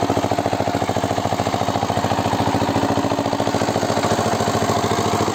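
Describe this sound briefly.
Single-cylinder diesel engine of a two-wheel power tiller running steadily under load while ploughing a flooded paddy field.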